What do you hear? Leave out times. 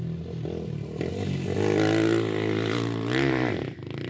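Motocross dirt bike engine revving hard as it rides the track.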